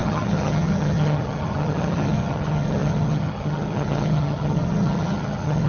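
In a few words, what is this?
SUV engine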